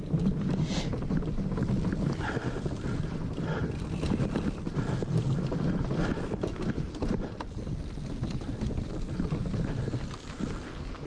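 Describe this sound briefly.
Wind rushing over a mountain bike's action-camera microphone, mixed with the rumble and rattle of the bike rolling over a rough trail and a wooden boardwalk.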